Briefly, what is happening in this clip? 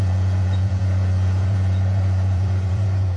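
Komatsu crawler bulldozer's diesel engine running under load at a steady pitch, a deep even drone.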